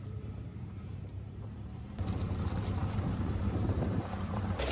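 Benelli TRK 502 X adventure motorcycle's parallel-twin engine running under way on a gravel road, heard from on the bike with wind on the microphone. It gets suddenly louder about two seconds in.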